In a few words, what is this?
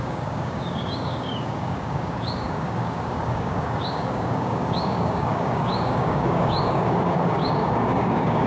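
bird, train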